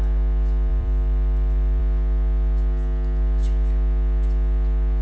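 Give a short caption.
Steady electrical hum: a low drone with a stack of fixed tones above it, unchanging throughout.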